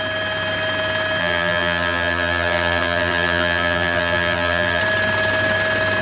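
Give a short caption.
Steady mechanical drone of a helicopter's turbine and rotor, with constant whining tones over an even rushing noise, picked up on the broadcast's live sound.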